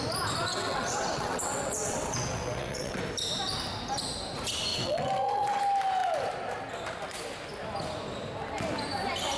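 Basketball game sounds in a large echoing hall: sneakers squeaking on the hardwood court and the ball bouncing, with players' voices. About halfway through comes one long held tone.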